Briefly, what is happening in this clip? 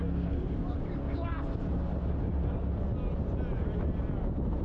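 Jet boat engine running hard at speed, with the rush of water spray and wind buffeting the microphone.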